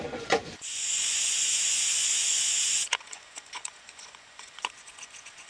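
Heat gun blowing a steady, high-pitched hiss of hot air for about two seconds, softening the plastic of a headlight housing, then cutting off suddenly. Light clicks and taps of the plastic being handled follow.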